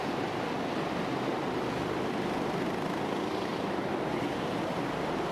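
Go-kart engines running steadily as several karts lap an indoor track, heard as a continuous dense drone in the hall.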